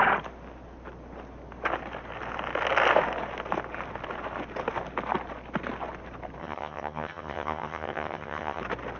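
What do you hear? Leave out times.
Footsteps and horse hooves crunching and clopping irregularly over stony ground.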